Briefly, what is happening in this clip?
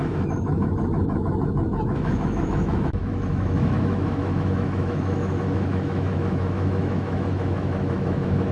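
Heavy diesel engine idling steadily.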